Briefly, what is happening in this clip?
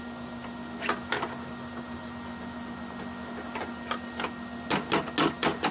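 Scattered clicks and knocks of metal parts being handled and fitted inside a wood lathe's headstock during a spindle and pulley replacement.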